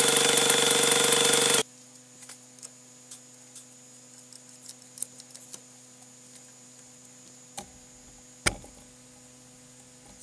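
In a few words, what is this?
milling machine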